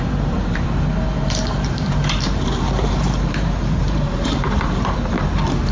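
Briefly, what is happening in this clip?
Small plastic toy pieces clicking and tapping as they are handled and set down on a plastic toy ice cream cart, a few sharp clicks scattered through, over a steady low hum.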